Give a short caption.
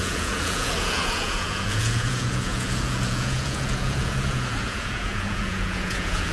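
Road traffic on a wet road: car engines humming as they pass, with the steady hiss of tyres on wet asphalt.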